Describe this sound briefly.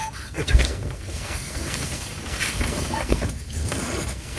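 Outdoor noise with low wind rumble on the microphone and scattered short knocks and rustles.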